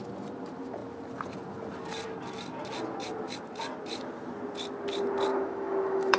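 Stiff brush scrubbing a Briggs & Stratton carburetor body: about ten quick scratchy strokes in the middle, then a single sharp click near the end.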